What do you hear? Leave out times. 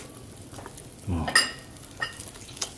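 Beef sizzling on a small tabletop charcoal grill, a steady quiet frying hiss with scattered small crackles.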